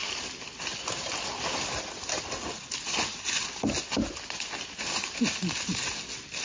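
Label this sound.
rustling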